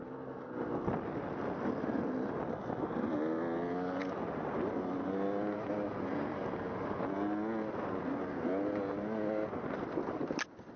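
Enduro dirt bike engine running under throttle on a rough trail, its pitch rising in repeated surges. About ten and a half seconds in comes a sharp knock, the engine sound drops away, and a second knock follows a moment later: the bike going down in a crash.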